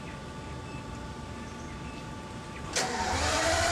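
Pagani Zonda Cinque's Mercedes-AMG V12 being started. A steady faint whine runs for about three seconds, then the starter cuts in suddenly and the engine cranks and fires near the end.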